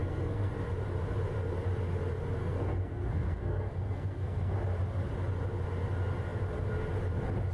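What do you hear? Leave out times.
Amtrak Illinois Zephyr passenger train running at speed, heard from inside the rear car: a steady low rumble with a faint hum over it.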